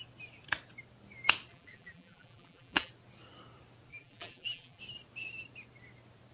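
Whittling knife cutting a small wooden figure: a few sharp clicks as the blade cuts through the wood, with short high squeaks in between. Quiet, over a faint steady hum.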